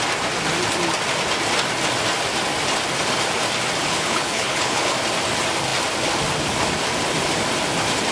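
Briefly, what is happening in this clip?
Hail and heavy rain hitting pavement and cars: a steady, dense hiss made of countless small impacts, unchanging throughout.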